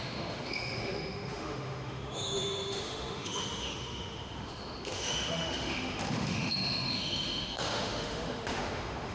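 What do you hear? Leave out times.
Badminton play on a wooden sports-hall court: many short, high squeaks of sports shoes on the floor, with several sharp racket strikes on the shuttlecock at uneven intervals.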